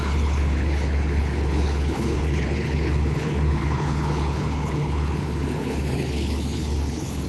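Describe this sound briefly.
A passenger train's coaches rumble and clatter along the rails as they roll past and pull away, the sound slowly fading.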